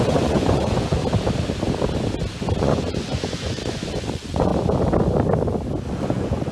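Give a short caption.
Heavy surf breaking and washing up a beach, mixed with strong gusty wind buffeting the microphone. The noise swells and eases in surges, two of them louder and lower than the rest.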